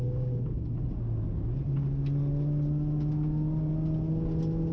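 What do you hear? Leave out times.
Ford Puma rally car's engine heard from inside the cabin, pulling hard with the pitch climbing slowly.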